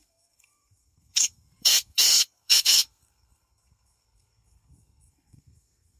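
Black francolin calling: four loud, harsh, grating notes in quick succession about one and a half seconds in, over about a second and a half. A faint high ticking, about four a second, goes on behind it.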